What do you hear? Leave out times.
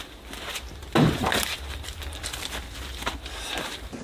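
Split firewood being stacked.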